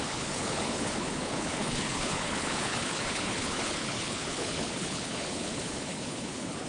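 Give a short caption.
Ocean surf breaking on a sandy beach.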